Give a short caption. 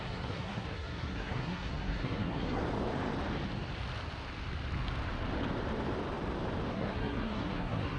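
Wind buffeting the microphone: a loud, steady rush with a deep low rumble that swells and eases in gusts.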